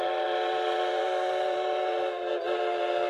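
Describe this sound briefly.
Everett Railroad No. 11, a 2-8-0 steam locomotive, running with its train: a loud low rumble.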